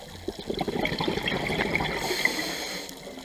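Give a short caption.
Scuba diver breathing through a regulator underwater.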